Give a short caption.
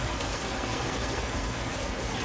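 Thick meat filling bubbling steadily in a pan on high heat as its sauce cooks down.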